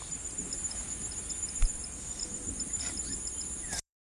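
Steady high-pitched insect chorus with a faint, evenly repeated chirp, and a single low thump about two seconds in; the sound cuts off shortly before the end.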